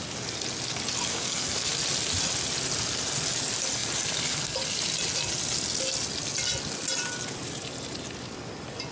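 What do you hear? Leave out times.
Mushrooms and hot butter and olive oil sizzling in a cast-iron skillet as they are scraped out with a fork.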